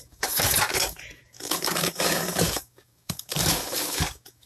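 Cardboard shipping box and its tape being cut and torn open by hand, in several short spells of scraping, crackling and tearing with clicks.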